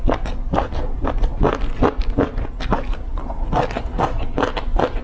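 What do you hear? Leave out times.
Close-miked chewing of pan-fried stuffed flatbread.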